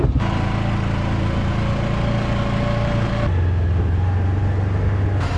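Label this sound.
calf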